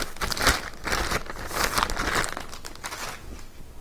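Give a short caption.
Crinkly packaging being handled.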